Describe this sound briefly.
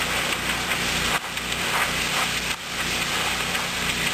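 Pressure washer running during the final rinse of a cedar shake roof: a steady hiss of the high-pressure water jet over the constant hum of the washer's engine.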